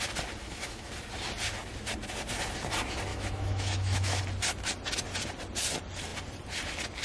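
Rubbing and crinkling of a paper shop towel as gloved hands wipe the black residue off a steel punch: a run of short, irregular swishes.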